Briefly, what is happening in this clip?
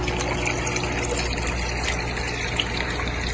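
Water trickling and splashing down the waterfalls of a paludarium, returned by small aquarium pumps through a hose, over a steady low hum.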